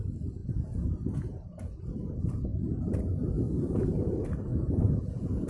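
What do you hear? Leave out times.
Seawater washing over shore rocks.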